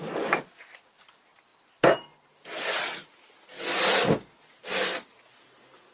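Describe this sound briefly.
Heavy metal electric-motor stator housing and its foot bracket handled on a workbench.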